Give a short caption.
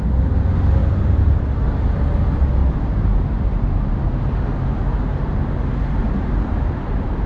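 Steady, deep noise of busy city road traffic, with cars, vans and buses passing.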